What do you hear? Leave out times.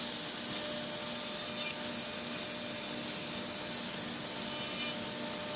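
Homag CNC router spindle cutting hardwood with a straight end mill: a steady high hiss of the cut over a faint spindle whine.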